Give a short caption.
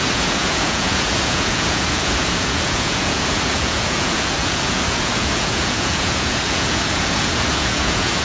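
Partly frozen waterfall pouring into an open pool: a steady, even rush of water that does not change.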